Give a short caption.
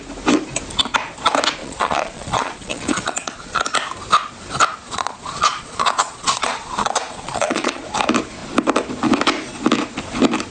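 Close-miked crunching and chewing of pieces of chalk, a rapid run of sharp crunches that goes on throughout with repeated bites.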